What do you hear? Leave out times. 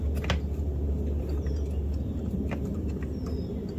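Scattered small clicks and knocks of the oil dipstick and cap being handled at the generator's oil fill port.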